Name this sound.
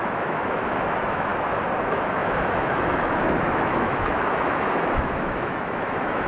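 river rapids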